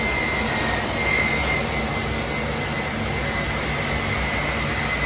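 Steady din of factory machinery: a low hum with a thin high whine held on top, unchanging throughout.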